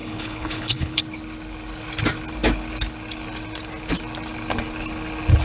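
Light metal clinks and taps, scattered and irregular, as an automatic transmission hung on a chain is worked into place on a jack against the engine, over a faint steady hum.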